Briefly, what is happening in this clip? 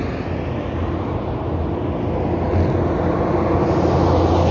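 Road traffic passing close by.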